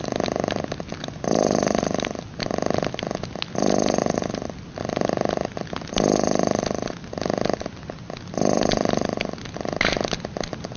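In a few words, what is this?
cat purr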